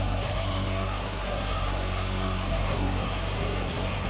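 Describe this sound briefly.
Diesel engine of a wheeled walking excavator running steadily while the machine works its digging arm.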